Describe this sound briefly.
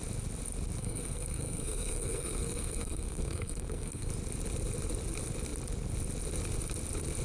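Steady hiss with many small, scattered ticks: fine snow grains pattering against a camera lying in the snow.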